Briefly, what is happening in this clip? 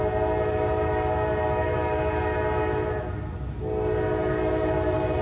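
Diesel locomotive air horn blowing a series of blasts over the steady low rumble of a passing train. Most blasts are long.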